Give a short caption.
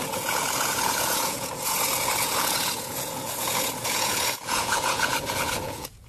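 Scroll saw running, its blade cutting through thin plywood as the workpiece is fed along the pattern line: a steady mechanical hum.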